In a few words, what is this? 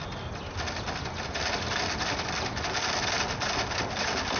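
screwdriver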